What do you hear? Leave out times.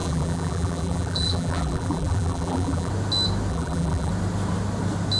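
Automatic rotating hair curler.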